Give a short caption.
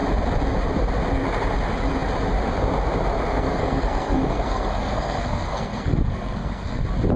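WAP-4 electric locomotive's horn sounds two long blasts.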